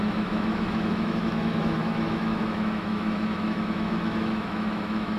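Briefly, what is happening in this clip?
A prototype drone's electric motors and propellers, heard close up from the aircraft itself, with a loud steady hum.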